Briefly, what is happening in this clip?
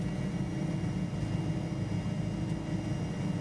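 Rolls-Royce Tay turbofan on the rear fuselage of a Fokker 70, heard from inside the cabin beside it. It runs at a steady low power with a drone and a steady whine.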